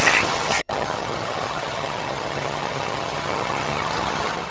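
Steady rushing seaside noise of wind and ocean surf, after the sound drops out for an instant about a second in.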